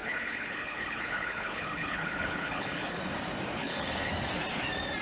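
A Siemens ULF low-floor tram rolling past close by, giving a steady high-pitched whine of several tones. In the second half, higher squealing tones glide and bend over a growing rumble as the carriages go by.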